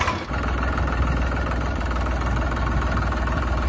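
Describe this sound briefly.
Tractor engine running steadily.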